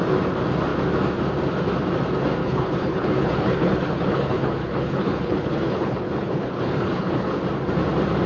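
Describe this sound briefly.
Steady road noise inside a moving Mercedes-Benz car's cabin at highway speed: engine hum mixed with tyre and wind noise.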